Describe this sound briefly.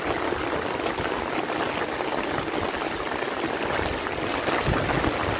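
Heavy rain falling on an umbrella held just above the microphone.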